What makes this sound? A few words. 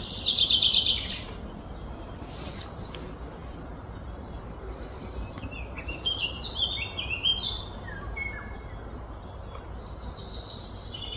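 bird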